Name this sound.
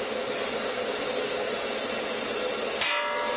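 hammer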